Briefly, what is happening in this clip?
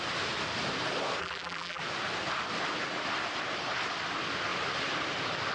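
Boeing 787-8 Dreamliner's jet engines roaring during the landing rollout just after touchdown.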